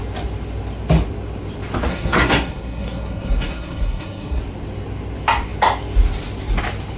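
A handful of scattered knocks and clunks of objects being handled, the loudest nearly two and a half seconds in, over a low steady hum.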